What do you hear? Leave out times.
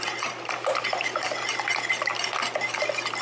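Metal wire whisk beating a runny egg, milk and sugar mixture in a bowl: a quick, irregular run of light clicks and clinks against the bowl.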